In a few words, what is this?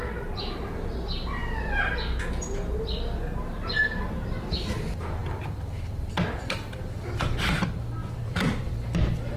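model truck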